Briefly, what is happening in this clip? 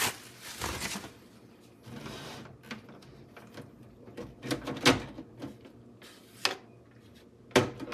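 Unboxing handling sounds from a food dehydrator's packaging and parts.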